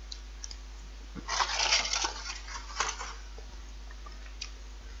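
A foil-wrapped chocolate Easter egg crackling briefly about one and a half seconds in, followed by a few faint clicks.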